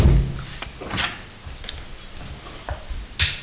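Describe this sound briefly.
A book being shut and laid down on a desk.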